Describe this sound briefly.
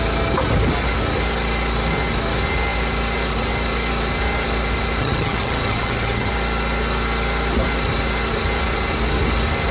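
Gas engine of an Eastonmade Ultra hydraulic log splitter running steadily while it forces a large white oak block through the wedge. A few sharp cracks and knocks of the wood splitting and pieces dropping stand out.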